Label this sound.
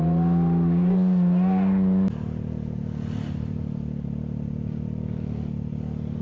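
UTV engine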